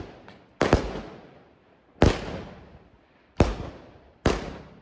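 Argento 'Lilac' firework going off: a loud bang roughly every second, five in all, each trailing off over about a second.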